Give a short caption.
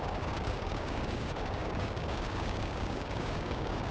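Freefall wind rushing over a helmet camera's microphone, loud and steady.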